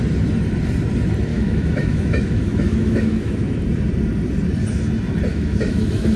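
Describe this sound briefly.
Freight train of covered hopper cars rolling past: a steady rumble of steel wheels on rail, with scattered clicks.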